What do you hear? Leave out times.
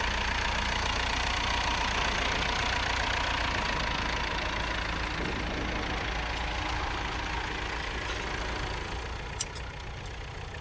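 1963 Massey Ferguson 65's 3.3-litre four-cylinder diesel engine running steadily.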